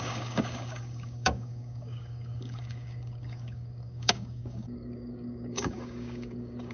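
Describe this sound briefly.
Bowfishing from a jon boat: several sharp clicks and splashes as arrows are shot into the water.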